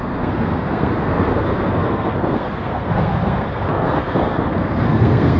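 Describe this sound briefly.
Wind rushing over the microphone.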